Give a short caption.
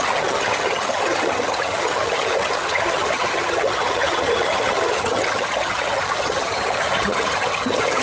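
Steady rain falling: a constant hiss with many small drip taps.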